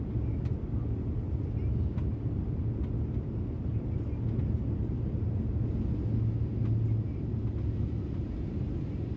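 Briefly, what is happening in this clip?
Cabin noise of an Asiana Airlines Airbus A350 landing.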